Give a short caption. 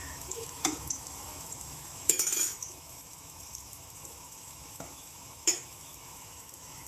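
Egg-dipped bread frying in shallow oil in a pan, sizzling softly, with scattered clicks of a metal fork against the pan as the bread is turned.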